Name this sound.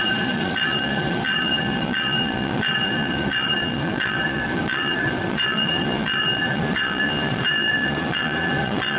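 train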